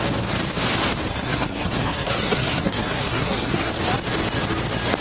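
Wind buffeting the microphone over the steady low hum of a passenger motor ship's engines, aboard the ship while it is under way.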